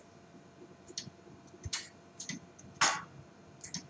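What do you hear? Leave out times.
Small caged bird hopping and clambering about a wire birdcage, making irregular light clicks and taps as its feet grip the metal bars and perch.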